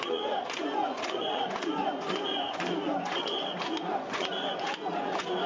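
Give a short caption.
A crowd of mikoshi bearers shouting a rhythmic chant in unison as they carry a portable shrine.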